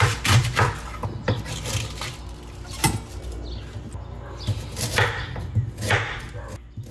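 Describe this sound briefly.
Knife cutting cabbage on a wooden cutting board: sharp knocks of the blade on the board in irregular clusters, with short pauses between them.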